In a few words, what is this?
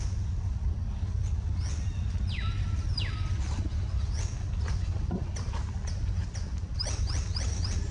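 animal calls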